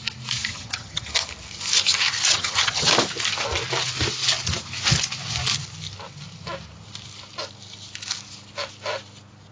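Paper rustling and crinkling in someone's hands as a banknote is handled and folded. The crackles come thick and close together at first, then thin out to a few soft rustles and stop shortly before the end.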